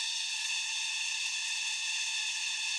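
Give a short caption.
Steady high-pitched drone of a cicada chorus in the forest canopy, a continuous shrill buzz that holds unchanged throughout.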